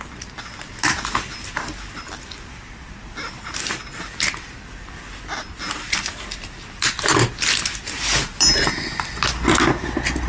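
Side cutters and gloved hands working an old, grease-packed inner CV boot and its clamp off a VW Polo driveshaft: sparse clicks and snips, getting busier over the last few seconds with a few sharper knocks, the loudest about ten seconds in.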